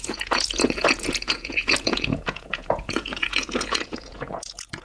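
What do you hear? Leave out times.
Close-miked wet chewing and smacking of braised chicken and glass noodles coated in a creamy rosé sauce.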